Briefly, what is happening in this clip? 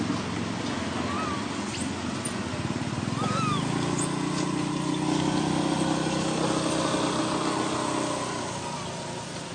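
A motor vehicle's engine passing by.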